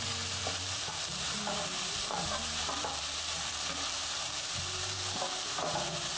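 Chopped onion frying in hot oil in a pan with cashews, ginger and garlic, sizzling steadily as it is stirred, with a few short scrapes of the spoon against the pan.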